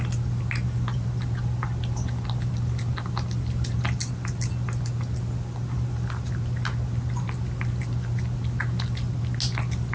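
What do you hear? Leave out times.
Grey cat eating from a bowl: faint, irregular chewing clicks and crunches.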